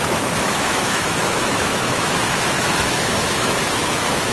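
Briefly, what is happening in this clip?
A faint steady low hum.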